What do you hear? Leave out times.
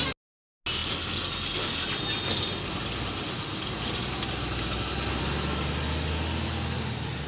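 Truck engine running under way, heard from inside the cab.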